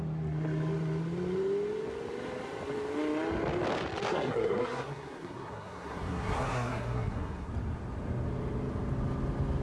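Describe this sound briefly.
Sports car engines accelerating away one after another, their pitch rising through the gears.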